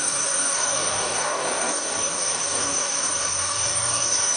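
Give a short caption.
Hafco HM 54GV milling machine running, its spindle drive giving a steady high-pitched whine, while an end mill cuts an aluminium bracket as the table is fed by hand.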